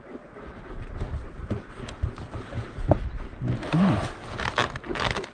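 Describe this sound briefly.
A German Shepherd dog panting hard, with a few short voiced sounds rising and falling in between.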